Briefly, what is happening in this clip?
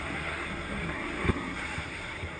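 Skis sliding through powder snow with wind rushing over the camera's microphone, a steady noise with a few sharp knocks.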